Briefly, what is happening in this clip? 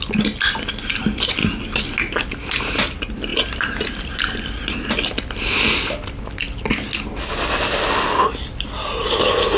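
A person eating ground-meat soup by the spoonful close to the microphone.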